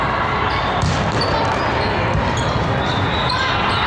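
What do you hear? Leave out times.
Ambience of a large, echoing convention hall during volleyball play.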